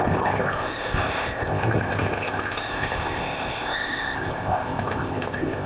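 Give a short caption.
Underwater sound of a scuba dive.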